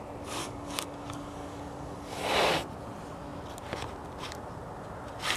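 A steady low drone with a constant humming tone: an unidentified noise, not a generator, that runs all night and that the recorder calls a loud strange idling noise or whistling. A few short rustling scrapes cut across it, the loudest about halfway through.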